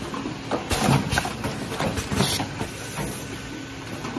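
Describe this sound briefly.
GU10 LED bulb assembly machine running.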